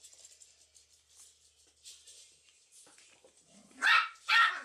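Two puppies play-fighting, with faint scuffling for the first few seconds. About four seconds in come two sharp, high-pitched puppy yaps in quick succession, each falling in pitch at the end: playful barking while they wrestle and chew on each other.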